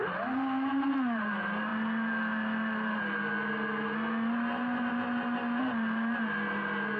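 FPV quadcopter's motors and propellers whining in flight. The pitch jumps up right at the start, then holds fairly steady, dipping and rising a few times with the throttle.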